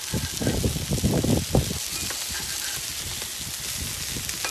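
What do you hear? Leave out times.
Sausages, burger patties and chicken sizzling on a stainless-steel barbecue hotplate: a steady hiss.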